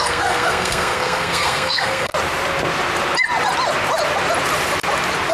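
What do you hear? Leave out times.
A litter of German Shepherd puppies whining and yelping. One long, slowly rising whine comes first.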